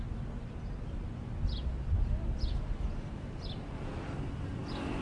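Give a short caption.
Roadside traffic rumble.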